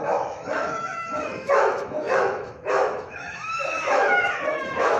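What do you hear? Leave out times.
Dogs barking over and over, many barks overlapping.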